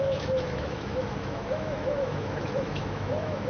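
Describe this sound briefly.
A bird calling.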